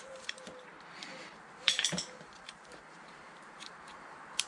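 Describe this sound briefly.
Light scattered clicks and rattles of a motorcycle's plastic handlebar switch housing being worked with a small screwdriver and handled.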